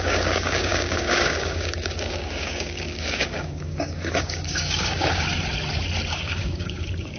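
Dry dog kibble poured from a plastic bag into a plastic bowl, rattling, then the bag rustling as it is handled. Near the end, water is poured from a plastic bottle into a steel dog bowl. A low steady rumble runs underneath.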